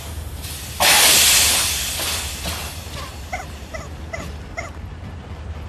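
A car tyre being punctured: a sudden loud rush of escaping air about a second in that fades over a second or two as the tyre goes flat. A squeak at the start and four short squeaks later on from a squeaky rubber chicken toy.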